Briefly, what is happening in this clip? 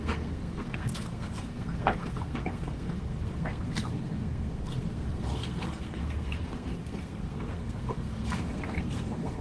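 Close-up eating sounds of a person eating fried milkfish and rice with the hands: chewing, wet mouth clicks and fingers picking at the food. These come as scattered sharp clicks over a low steady hum.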